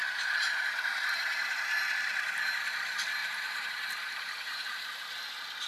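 Model train running past close by: a steady whir of the locomotives' motors and gears, with a few light clicks from the wheels on the track. Loudest about half a second in, then slowly easing as the trailers roll by.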